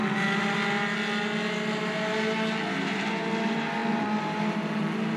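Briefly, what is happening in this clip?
A pack of Mini Stock and Hornet race cars, small four-cylinder compacts, running laps on a paved oval. Several engines sound at once, their pitches rising and falling as the cars accelerate and lift through the turns.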